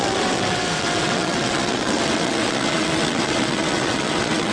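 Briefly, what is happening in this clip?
Bixler 3 RC plane's electric motor and propeller whining steadily in flight, heard from on board with heavy wind rush over the airframe and camera.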